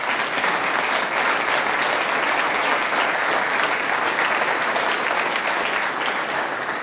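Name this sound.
audience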